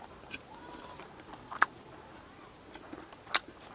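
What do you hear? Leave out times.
A man chewing meat and rice close to a lapel microphone.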